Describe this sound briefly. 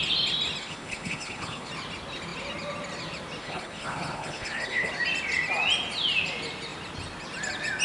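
Woodland birdsong.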